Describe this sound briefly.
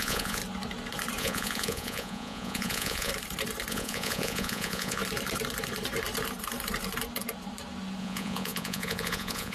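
A mesh scum skimmer beaten rapidly against a stainless steel bowl, whipping egg whites into meringue: a fast, even rattle of strokes, played at double speed.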